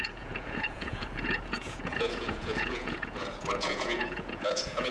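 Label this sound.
voices and train engine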